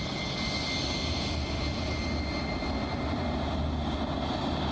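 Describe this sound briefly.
A MiG-17's turbojet engine running at taxi power as the jet taxis, a steady rush with a high whine on top.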